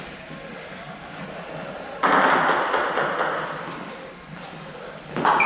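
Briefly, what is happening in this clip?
Table tennis ball knocks off bat and table.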